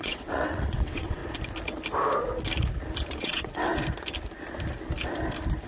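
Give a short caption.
Bicycle rolling over a rough dirt and gravel road: a steady low rumble of tyres and wind, with many irregular clicks and rattles from the bike and loose stones.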